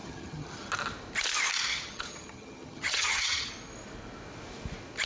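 Photographers' still cameras clicking during a posed group photo: several shutter releases with film winding, in short clusters about every second or two.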